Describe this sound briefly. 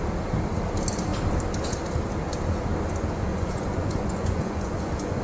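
A wood fire in a fireplace grate crackling, with faint irregular ticks and small pops over a low steady hiss.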